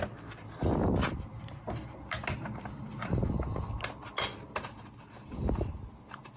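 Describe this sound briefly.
Small plastic parts of a Bodum coffee grinder being handled and fitted, the red start button worked into its opening in the housing.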